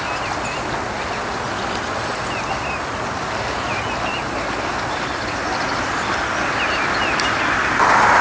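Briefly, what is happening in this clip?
Outdoor ambience: a steady background hiss with faint small birds chirping here and there.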